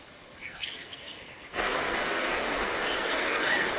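Outdoor nature ambience, very faint at first with a few light chirps. About two seconds in, a steady, even rushing hiss cuts in suddenly, with a few short rising bird whistles over it.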